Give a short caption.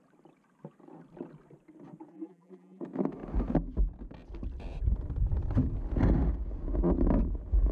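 Canoe being paddled: paddle strokes splashing and knocking in the water.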